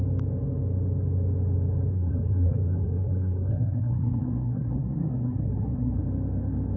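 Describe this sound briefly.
Mercedes-Benz Citaro (O530) city bus with a Voith automatic gearbox, heard from inside the cabin while driving.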